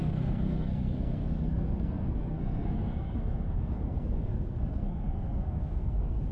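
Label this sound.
traffic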